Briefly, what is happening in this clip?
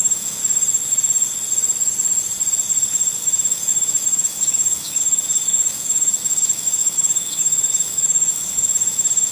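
Insects chirring in a steady, continuous high trill.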